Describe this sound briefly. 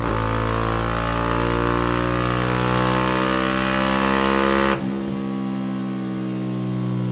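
Benelli BN 125's single-cylinder four-stroke engine running through a Scorpion stainless full exhaust system with Serket Taper silencer on a dynamometer. It idles with a few quick throttle blips.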